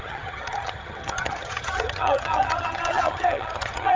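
Distant shouts and calls of footballers on an outdoor pitch, faint over the open-air background, growing busier from about halfway through.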